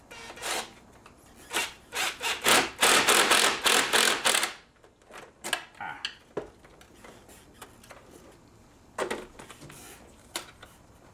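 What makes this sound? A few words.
impact driver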